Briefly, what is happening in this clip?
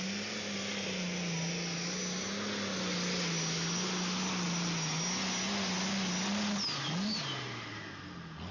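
Super stock pulling tractor, a modified International 1086, with its diesel engine at full throttle under load. It runs at a high, loud note that wavers up and down.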